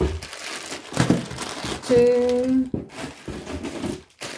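Plastic instant-noodle packets crinkling as they are handled and counted. About halfway there is a brief steady held tone, the loudest sound.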